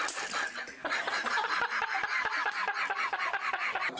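A baby laughing in a long run of quick, rhythmic bursts, about six a second.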